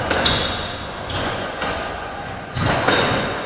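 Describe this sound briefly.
A racketball rally.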